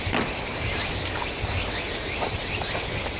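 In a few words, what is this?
ambience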